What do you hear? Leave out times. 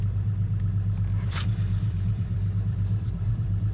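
Boat's outboard engine running steadily under way, a low, even hum with a fast regular pulse.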